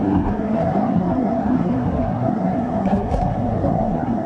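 Car engine and road noise heard from inside the cabin while driving in traffic, a steady hum and rumble.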